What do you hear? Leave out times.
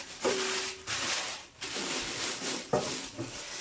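Clear plastic wrapping rustling and crinkling as it is pulled off the inverter, in several long swishes with a few brief squeaks.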